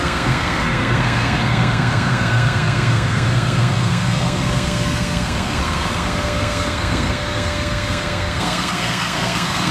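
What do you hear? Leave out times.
Hot-water pressure washer running with a steady hum while its spray hisses against a tractor's metal.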